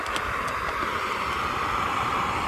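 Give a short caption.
Portable gas camping stove burner hissing steadily under a pot, with a couple of light metal clinks from a spoon in the metal pot.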